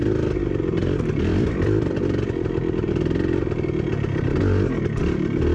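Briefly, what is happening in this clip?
Yamaha IT400 two-stroke enduro dirt bike engine running continuously as the bike is ridden along a trail.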